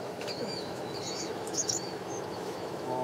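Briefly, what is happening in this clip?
Small birds chirping: short, high calls that slide in pitch, coming in quick clusters, faint over a light outdoor background noise.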